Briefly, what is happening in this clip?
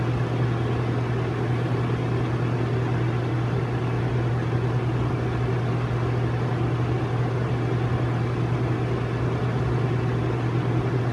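Steady low hum with a faint hiss over it, unchanging room tone of a running household machine.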